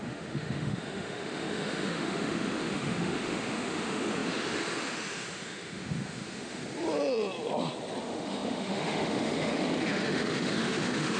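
Ocean surf washing up the sand at the water's edge, a steady rushing wash that swells twice as waves roll in. A short cry sounds about seven and a half seconds in.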